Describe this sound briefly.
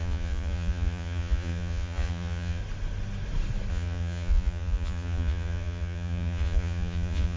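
A 4x4's engine running steadily at low revs, heard from inside the cab as it crawls along a rutted dirt lane, with occasional light knocks and rattles over the bumps.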